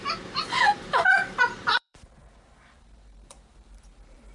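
A cat giving a quick run of short, loud meowing cries, which cut off abruptly about one and a half seconds in. Only faint quiet sound follows.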